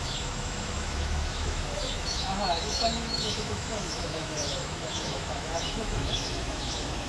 sounds right in the center of a small town. There is a restaurant in the background, someone is renovating next door, birds are singing, and somewhere a child is crying.
record by my phone poco f2